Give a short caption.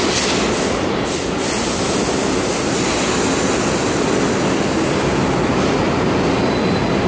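R62A subway train rolling along a station platform: a continuous rumble of steel wheels on rail.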